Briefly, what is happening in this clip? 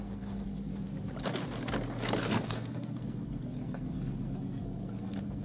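Water sloshing and splashing as live bass are handled in plastic weigh baskets, with several splashy surges.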